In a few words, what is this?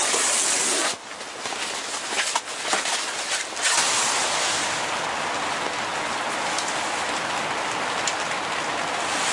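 rain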